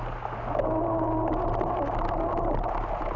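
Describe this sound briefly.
Riding noise from a moving electric bike: wind rumble on the microphone and tyres running over grass and gravel, with a steady low hum and a wavering hum above it.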